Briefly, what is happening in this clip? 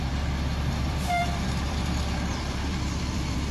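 Diesel engine of a Peterbilt 320 garbage truck running at idle.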